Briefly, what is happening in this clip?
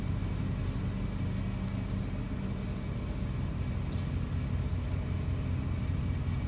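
A steady low hum with a rumble beneath it, unchanging throughout.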